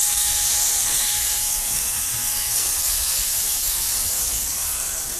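Steady high hiss of an outdoor nest-cam microphone, with a faint steady tone that fades out about a second in. Faint thin whistles come in the second half.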